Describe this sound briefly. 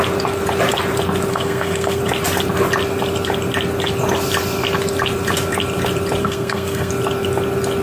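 Cat lapping water from a glass measuring cup.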